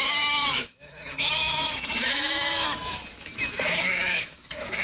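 A flock of sheep bleating, several long, wavering bleats one after another.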